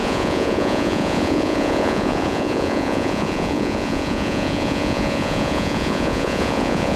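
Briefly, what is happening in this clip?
Mixed freight cars of a fast-moving Union Pacific manifest train rolling past: steady noise of steel wheels running on the rails.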